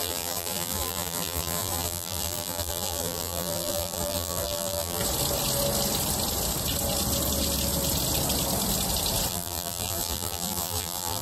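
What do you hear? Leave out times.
Frozen waterfall, with water still running steadily behind and under the ice.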